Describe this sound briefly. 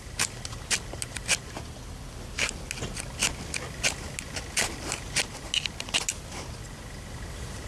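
Homemade ferrocerium firesteel struck again and again with a steel striker.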